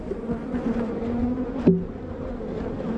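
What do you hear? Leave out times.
Honeybees from a disturbed swarm buzzing around the microphone.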